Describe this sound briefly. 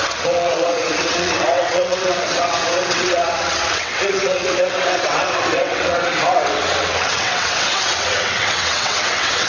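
Electric 1/10-scale 2WD RC buggies with 17.5-turn brushless motors racing on an indoor dirt track, motors whining and rising and falling with throttle, under steady indistinct talking.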